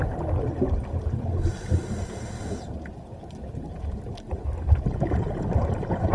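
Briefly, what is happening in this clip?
Scuba diver breathing through a regulator underwater.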